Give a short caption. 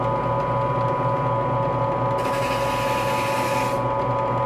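Benchtop drill press motor running with a steady hum and whine.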